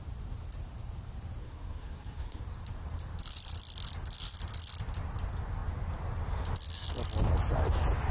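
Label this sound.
fishing reel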